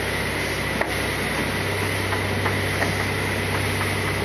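A fishing boat's engine running steadily: a constant low drone with a steady high whine over it, and a sharp click about a second in.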